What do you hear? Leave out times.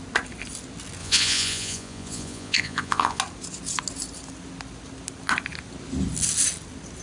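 Hard plastic bear-shaped toys being handled: irregular sharp clicks and taps of plastic, with brief rustling scrapes in between.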